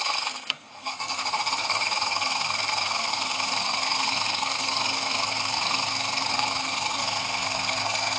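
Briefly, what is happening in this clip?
Jensen 20G toy steam engine running steadily on live steam, a continuous even mechanical running noise.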